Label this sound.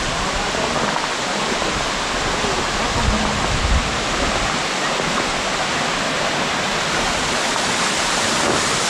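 waterfall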